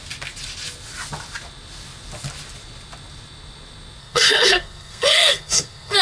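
A woman sobbing: after a few quiet seconds, gasping sobs break out, followed by a short wailing cry and a quick catch of breath near the end.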